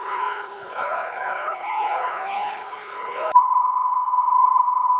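Excited yelling and baying in the chase, many calls overlapping, cut off about three and a half seconds in by a loud steady censor bleep tone that holds to the end.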